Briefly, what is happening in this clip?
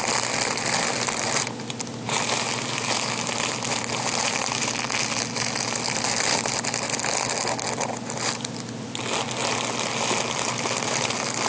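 Fingers rubbing and crinkling a sheet of tissue paper, a faint continuous rustle broken by about five short pauses.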